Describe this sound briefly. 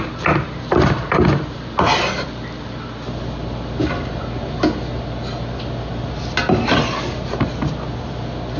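Chef's knife chopping mushrooms and vegetables on a wooden cutting board.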